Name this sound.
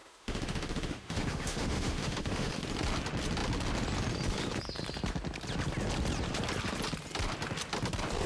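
gunfire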